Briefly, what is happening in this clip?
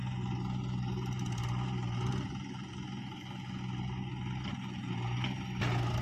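Mahindra 575 DI tractor's four-cylinder diesel engine running steadily under load as it pulls a fully loaded trailer of soil.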